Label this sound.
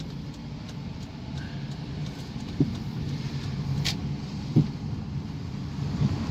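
car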